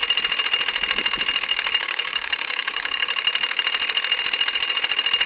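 Mamod Minor 1 toy steam engine running steadily, its single oscillating cylinder giving an even run of fast exhaust chuffs. It is turning slower than usual for it, which the owner puts down to the freezing cold weather.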